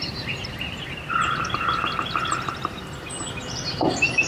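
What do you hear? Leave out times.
Small birds calling over quiet outdoor ambience: several runs of short, quick chirps at a few different pitches.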